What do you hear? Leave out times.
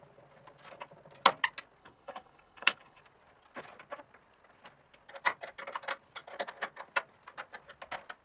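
Cordless drill boring into steel.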